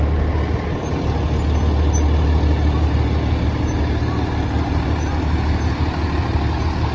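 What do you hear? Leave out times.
Pierce Enforcer fire engine's diesel engine running as the truck rolls slowly past, a steady low drone.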